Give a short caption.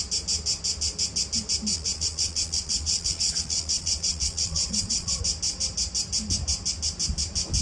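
A steady, high-pitched insect chorus chirring with a fast, even pulse.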